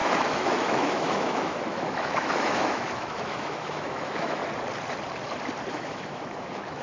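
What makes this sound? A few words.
ocean waves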